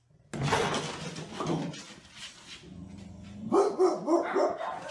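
Dog barking, starting suddenly about half a second in, with higher, pitched calls near the end.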